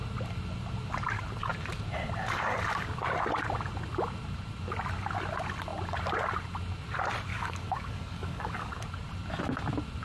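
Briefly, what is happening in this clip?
Hands sloshing and splashing through a shallow muddy puddle, feeling in the mud for fish: irregular small splashes and squelches.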